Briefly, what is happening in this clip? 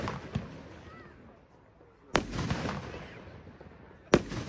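Röder "Let's Fetz" firework battery firing aerial shots.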